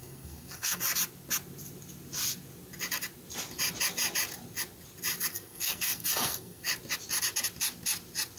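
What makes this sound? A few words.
marker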